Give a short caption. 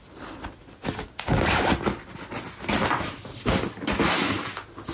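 Handling noise from unboxing a computer power supply: irregular rustling and crinkling of packaging and cardboard as the unit and its parts are moved about.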